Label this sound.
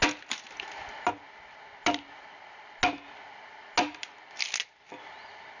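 axe chopping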